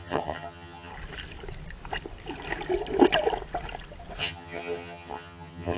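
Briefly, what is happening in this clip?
Water heard underwater: irregular sloshing, bubbling and gurgling with scattered clicks over a steady low rumble, as a snorkeler moves nearby.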